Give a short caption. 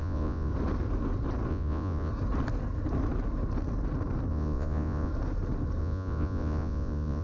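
Wind buffeting the microphone of a camera on a road bike riding at race speed: a loud, steady low rumble with a few faint clicks.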